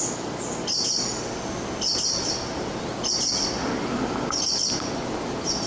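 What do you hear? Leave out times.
Green violetear hummingbird (Colibri thalassinus) singing.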